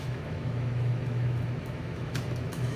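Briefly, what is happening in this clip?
A roll of adhesive tape being picked at and cut with scissors: scattered small clicks.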